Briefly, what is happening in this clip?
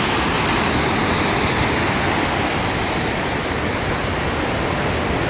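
Ocean surf breaking on a rocky shore: a continuous rush of waves that swells and eases slowly.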